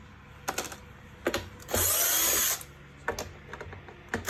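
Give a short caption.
Electric screwdriver with a Torx 20 bit running in about ten short bursts, each whirr backing a screw out of the vacuum cleaner's plastic housing, with small clicks and knocks of parts being handled between the bursts.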